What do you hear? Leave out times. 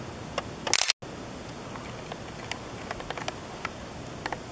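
Camcorder handling noise: faint scattered clicks and taps on the camera over a steady hiss.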